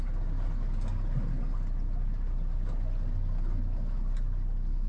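Boat's outboard engine running steadily at low speed, a constant low drone heard from inside the boat's cabin.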